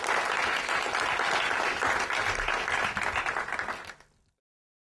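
Audience applauding, dense clapping that cuts off about four seconds in.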